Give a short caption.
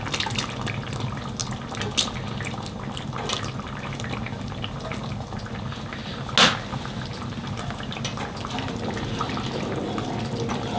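Tripe stew cooking in a cast-iron pot on a wood stove, with a steady sizzling and simmering as liquid is poured in. A wooden spoon knocks sharply against the pot several times.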